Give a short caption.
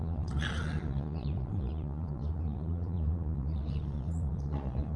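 Scattered bird calls over a steady low rumble.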